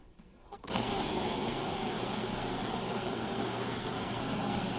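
Food processor motor switching on about a second in and running steadily, chopping a wet bean-and-walnut burger mixture.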